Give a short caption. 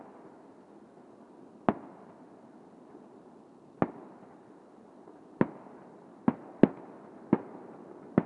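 Aerial firework shells bursting far off.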